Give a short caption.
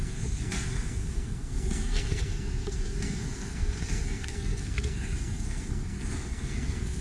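A wheeled cart rolling over a concrete path: a steady low rumble with light rattling and clicks.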